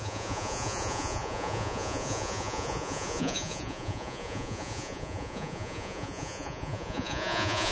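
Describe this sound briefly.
Caterpillar backhoe loader's diesel engine running steadily as it digs.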